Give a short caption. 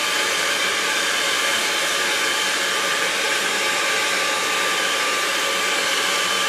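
Handheld hair dryer running steadily, blowing hot air into a plastic dry-cleaner bag: a constant rush of air with a faint motor whine.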